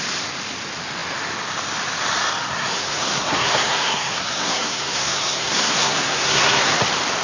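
Steady rushing noise of wind and skis sliding on packed snow, swelling and easing a few times.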